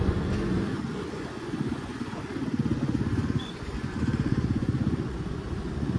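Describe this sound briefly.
Motorcycle engine running with a steady pulsing beat.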